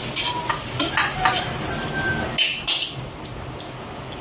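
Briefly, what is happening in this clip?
A metal spatula scraping and clanking irregularly against a stainless steel wok as vegetables are stir-fried, with a soft sizzle under it.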